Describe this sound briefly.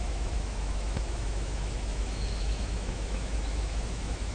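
Steady, loud rush of wind with a deep rumble buffeting the microphone. Faint, short, high chirps of small birds come now and then through the noise.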